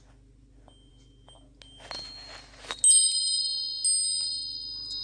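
Metal chimes ringing: a second of rustling noise, then several clear high tones struck together about three seconds in, the loudest moment, struck again a few more times and ringing on.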